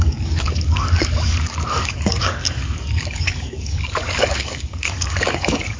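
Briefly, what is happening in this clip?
A hooked fish thrashing and splashing at the water's surface as it is hauled in on a hand line to the bank: scattered short splashes over a low steady rumble.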